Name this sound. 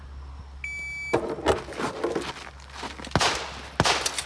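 handgun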